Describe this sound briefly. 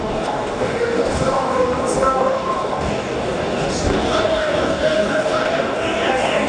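Unclear shouting voices echoing in a large sports hall, from coaches and spectators.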